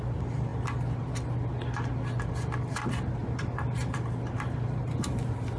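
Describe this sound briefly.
Small scattered clicks and ticks of a screwdriver and small screws against the locomotive's metal body shell as the pantograph is screwed back on, over a steady low hum.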